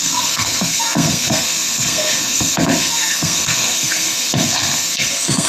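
Hand kneading soft samosa dough in a plastic bowl: irregular soft thumps and squelches as the dough is pressed and turned against the bowl, over a steady hiss.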